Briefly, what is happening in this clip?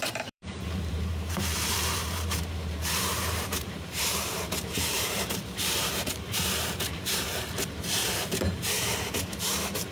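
Hands kneading and pulling apart a thick, crumbly orange slime, giving a dense run of small crackling and squelching clicks.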